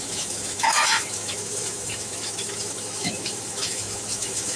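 Onions frying in a little oil in a stainless steel skillet: a steady high sizzle with light crackles. The heat is medium-high and hot enough to make the pan smoke. A brief louder rush of sizzle comes about half a second in.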